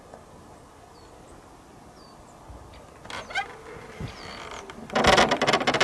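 Birds calling: faint, thin, high chirps repeat throughout, a rising call comes about three seconds in, and a loud chattering rattle lasting about a second comes near the end.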